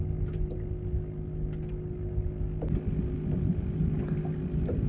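Steady hum of a boat motor, with wind rumbling on the microphone and a few light clicks.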